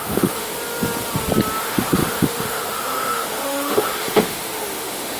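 Opel Astra H TwinTop's folding hard-top mechanism running as the roof opens by remote: a steady electric motor whine that shifts in pitch about four seconds in, with a string of clicks and clunks as the latches release and the boot lid lifts.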